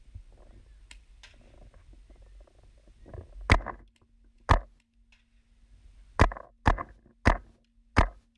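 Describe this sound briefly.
Paintball gunfire.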